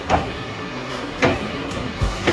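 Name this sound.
cutting tool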